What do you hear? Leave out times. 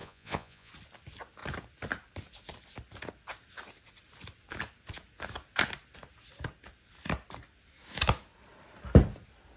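An oracle card deck shuffled by hand.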